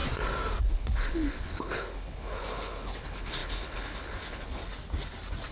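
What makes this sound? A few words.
paintbrush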